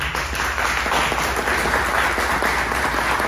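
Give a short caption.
Audience applauding: a steady clapping of many hands that starts right away and keeps going.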